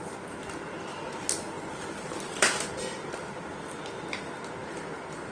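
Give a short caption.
Paper greeting card being handled: a handful of short rustles and taps over a steady background hum.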